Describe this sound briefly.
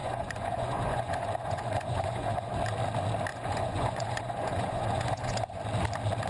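Mountain bike riding over a bumpy dirt and gravel trail, recorded from the bike itself: a steady rumble of knobby tyres on loose ground and wind, with constant small rattles and knocks from the bike over the bumps.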